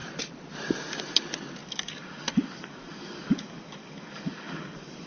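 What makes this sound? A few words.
handling clicks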